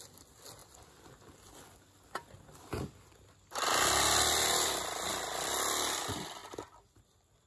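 Handheld electric bag-closer sewing machine running for about three seconds as it stitches the top of a filled corn sack shut. It starts abruptly, runs evenly, then winds down. The stitch goes through properly this time: "that one worked good."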